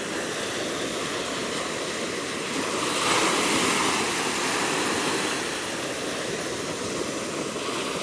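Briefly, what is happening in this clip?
Ocean surf: small waves breaking on a sandy beach and washing up the sand.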